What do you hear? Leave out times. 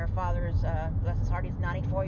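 A person talking over the steady low rumble of road and engine noise inside a moving car's cabin.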